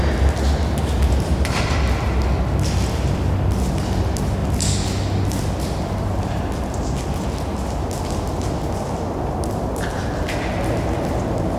Drips inside bunker of the Tukums former soviet air base